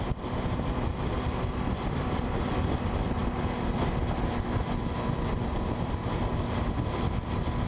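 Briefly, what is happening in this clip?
Steady engine drone and road noise from a vehicle driving at an even speed, with a constant hum and no changes in pace.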